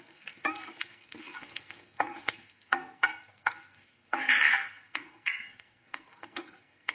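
Mustard seeds and dried red chillies being stirred with a wooden spatula in hot coconut oil in a pan, sizzling with frequent sharp, irregular crackles. There is a louder burst of sizzle about four seconds in. This is the tempering stage, after the mustard seeds have spluttered.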